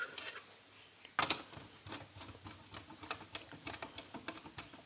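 Small screwdriver working the brass terminal screw of a plastic electrical switch to clamp a wire: a run of light, irregular clicks and scrapes, with one sharper knock about one and a half seconds in.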